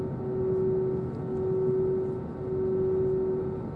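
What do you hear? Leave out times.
Airbus A320neo's Pratt & Whitney PW1100G geared turbofan engines at taxi idle, heard inside the cabin: a steady hum over a broad rumble.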